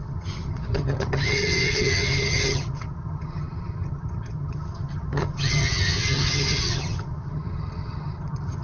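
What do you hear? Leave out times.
Cordless electric precision screwdriver (Fasttech Pro Auto Kit) driving four Phillips screws into the metal panel of a disc drive.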